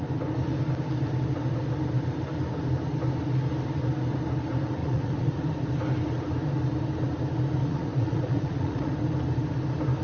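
Weil-McLain gas-fired hot water boiler running at high fire: a steady rumble with a low hum.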